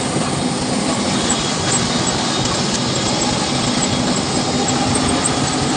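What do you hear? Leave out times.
Steady engine and road noise inside a moving vehicle's cab as it drives along a concrete road.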